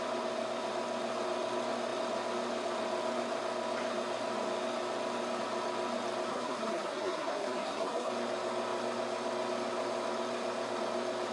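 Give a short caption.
Ammco 4000 brake lathe switched on and running steadily, its motor and gearbox giving a steady hum with a whine as it spins a brake rotor.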